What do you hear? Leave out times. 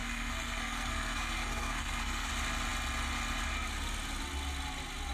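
Renault 120.14 tractor's diesel engine running under way, heard close to its vertical exhaust stack.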